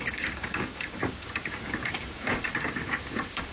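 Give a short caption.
Underwater sound picked up through a GoPro's waterproof housing on a crab trap: dense, irregular clicks and ticks over a low rumble.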